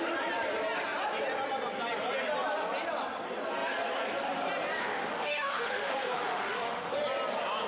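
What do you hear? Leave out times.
A group of young men and women chattering at once, many overlapping voices with no one speaker standing out, in a large sports hall.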